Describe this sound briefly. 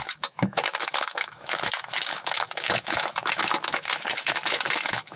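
Crinkling and rustling of a foil-plastic blind bag being handled and cut open, a dense crackle for most of the time.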